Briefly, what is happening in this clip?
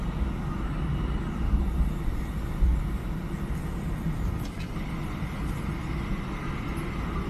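Inside the cabin of an Airbus A320-214 on its takeoff roll: the CFM56 engines running steadily at high power under a continuous rumble of the wheels on the runway.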